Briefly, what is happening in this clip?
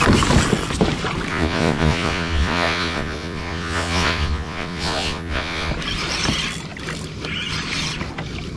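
Water sloshing and slapping against a fishing kayak's hull, with wind on the microphone and frequent short splashy knocks.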